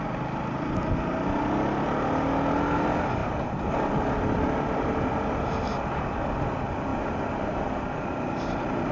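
Motorcycle being ridden, its engine running under a heavy rush of wind and road noise; the engine note rises a little about one and a half seconds in.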